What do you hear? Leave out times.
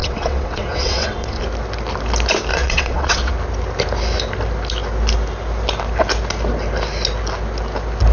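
A person chewing and biting mouthfuls of mutton curry and rice close to the microphone: a steady run of short wet mouth clicks and smacks.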